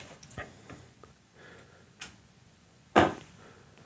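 Mostly quiet, with a few faint scattered clicks from an electric guitar being handled, and a short rustle about three seconds in.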